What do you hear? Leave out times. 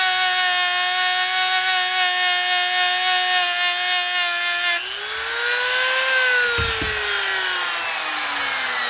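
Harbor Freight rotary tool with a buffing wheel, running at high speed with a steady whine while polishing metal.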